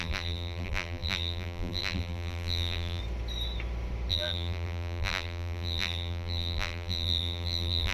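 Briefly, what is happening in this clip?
A boat running at sea.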